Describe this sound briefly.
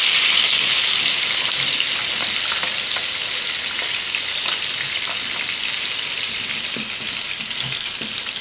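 Butter melting and foaming in a hot frying pan, sizzling with a fine steady crackle.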